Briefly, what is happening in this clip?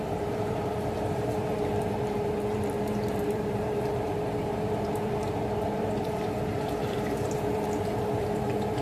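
Cooking oil sizzling and bubbling in a frying pan.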